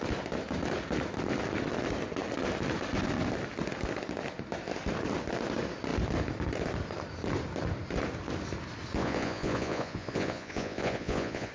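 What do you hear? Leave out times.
Many consumer aerial fireworks and firecrackers going off at once.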